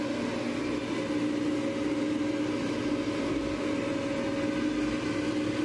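Electric air fryer's fan running with a steady hum and a low steady tone, while its basket is pulled out and loaded, with a brief clatter of the basket at the start.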